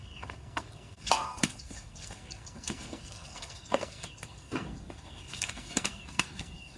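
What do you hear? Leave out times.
Plastic jars of chopped peanut salt being filled, capped and set down: scattered clicks, taps and knocks at irregular intervals.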